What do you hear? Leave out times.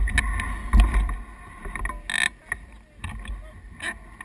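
Wind buffeting an action-camera microphone lying in tall grass, with grass brushing and clicking against it. Mountain bikes ride past on the dirt trail.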